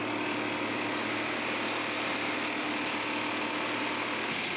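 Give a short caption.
Diesel engine of a railway track tamping machine running steadily and loudly.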